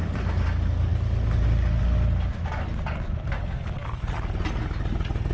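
UTB 445 tractor's diesel engine running as it passes close by pulling a trailer, its engine still cold. The low engine rumble is strongest for the first couple of seconds, then drops off as the tractor moves away, with sharp rattles throughout.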